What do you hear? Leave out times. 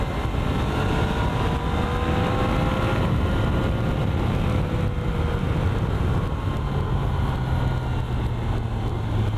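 Motorcycle engine running under way over a dense rush of wind and road noise, its pitch rising and falling with the revs through the bends.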